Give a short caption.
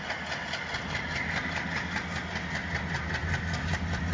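ALCO WDG-3A diesel locomotive's 16-cylinder engine chugging under load as it pulls an express train away.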